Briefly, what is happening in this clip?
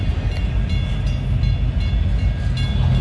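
Norfolk Southern double-stack intermodal freight train rolling past at close range: a steady low rumble of wheels and cars on the rails, with faint steady high tones over it.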